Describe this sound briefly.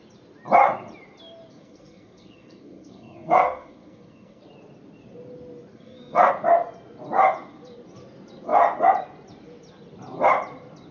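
A dog barking, about nine barks at irregular gaps, some single and some in quick pairs.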